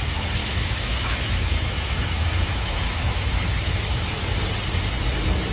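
Raw bacon strips sizzling on the hot nonstick surface of a Blackstone E Series electric griddle: a steady hiss, over a low rumble.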